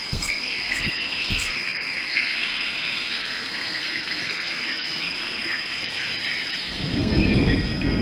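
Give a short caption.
Forest ambience of many small birds chirping and singing, over a steady thin high tone.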